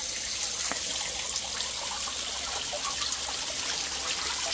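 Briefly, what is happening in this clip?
Water trickling and splashing as it falls in thin streams off a rock-and-boulder garden cascade into a small pool.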